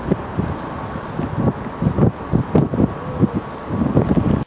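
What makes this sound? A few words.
electric train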